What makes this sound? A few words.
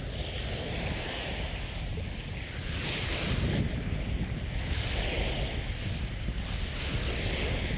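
waves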